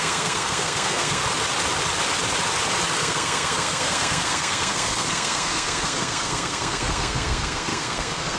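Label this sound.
stream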